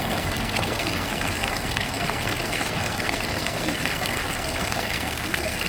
Mosebacke Torg, The Foutain 5m
The Fountain 5m at Mosebacke Torg for World Listening Day.